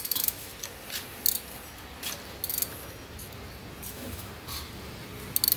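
Ratchet wrench with an 8 mm socket clicking as it loosens a bolt on a turbocharger housing, in scattered single clicks and then a quick run of clicks near the end.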